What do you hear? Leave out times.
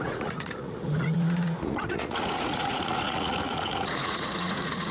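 Electric drill running as a twist bit bores into a steel plate.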